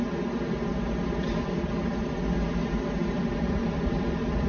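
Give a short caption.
Semboku Rapid Railway 9300 series electric train standing at the platform, its onboard equipment giving a steady hum over a low rumble.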